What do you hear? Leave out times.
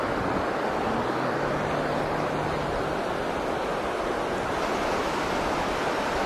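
Steady rush of river water running fast over rocks in shallow rapids.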